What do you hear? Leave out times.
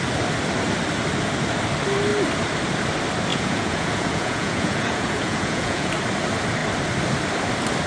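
A steady rushing noise.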